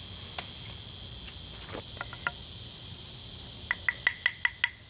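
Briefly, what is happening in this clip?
Bow drill in use.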